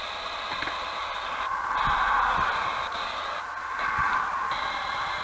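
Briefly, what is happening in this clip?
Steady loud hiss like radio static.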